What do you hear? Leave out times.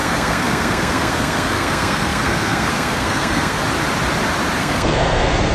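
Steady, muffled roar of a distant waterfall.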